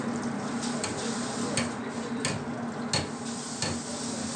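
Hot oil sizzling and bubbling in a commercial deep fryer as a wire basket of breaded chicken strips is lifted out to drain, over a steady hum. Four sharp metal knocks come about two-thirds of a second apart from the middle onward.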